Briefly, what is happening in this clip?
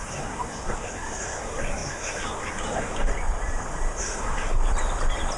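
Calm river ambience from a canoe: a steady hiss of moving water with low wind rumble on the microphone, a few faint bird calls and the odd soft knock or splash.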